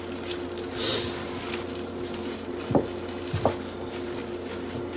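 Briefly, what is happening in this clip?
A spatula stirring flour into bread dough in a stainless steel bowl.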